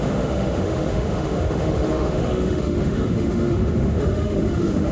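Motorcycle with an HTX aftermarket exhaust running at low speed in traffic, a steady exhaust note over a heavy low rumble.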